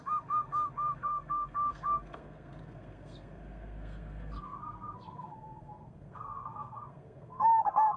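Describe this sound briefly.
Zebra dove (perkutut) cooing.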